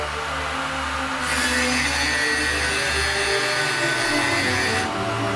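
Angle grinder with a thin cutoff wheel cutting notches into a steel railroad spike, a hissing grind. The cut eases off at the start and again near the end, as the wheel lifts out of the notch between cuts.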